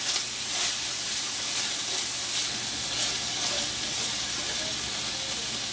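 Chicken pieces sizzling as they fry in a skillet: a steady hiss with a few faint crackles.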